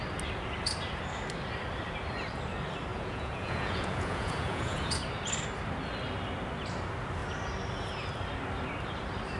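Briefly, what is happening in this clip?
Outdoor nature ambience: a steady noise bed with faint bird chirps and scattered sharp clicks.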